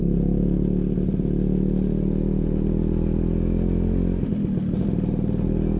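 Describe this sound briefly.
Vespa PX 150's two-stroke single-cylinder engine running under way through a DRC Victory Racing aftermarket exhaust, a steady loud drone.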